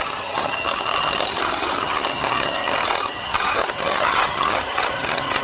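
Electric hand mixer running, its beaters whirring through cream cheese and icing sugar for frosting and clicking against the glass bowl.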